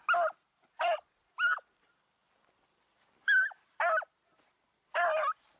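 Beagles barking: three short barks, a pause of about a second and a half, two more, then two longer drawn-out bays near the end. These are hounds giving voice while trailing a rabbit.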